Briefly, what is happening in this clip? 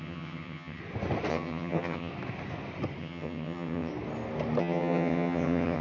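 Motorcycle engine running on the move, under a steady rush of road and wind noise.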